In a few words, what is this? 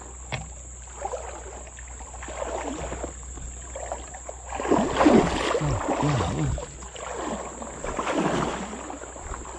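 wading water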